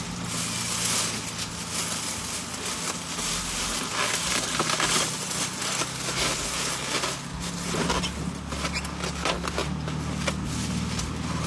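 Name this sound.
car engine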